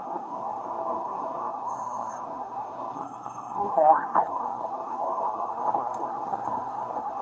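Shortwave receiver tuned in lower sideband on the 40-metre amateur band, giving a steady band hiss through its narrow audio passband. About four seconds in, as the dial sweeps past a station, a brief snatch of single-sideband voice slides up in pitch.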